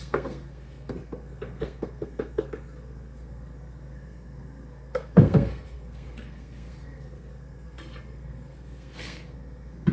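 A run of light taps and clicks as flour is shaken from a plastic container into a mixing bowl, then a heavy thump about five seconds in as the container is set down on the table. A single knock near the end as a dough whisk starts stirring the dough in the bowl.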